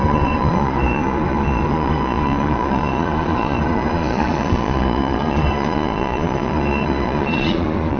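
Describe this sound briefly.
Tamiya RC Scania truck manoeuvring on a tile floor: a steady whine and rumble from its drive.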